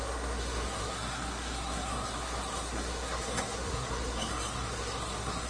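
Steady hum of a 2007 Haas SL-30T CNC lathe's running machinery, with a few faint steady tones, as its tailstock is driven forward. A faint click comes about three and a half seconds in.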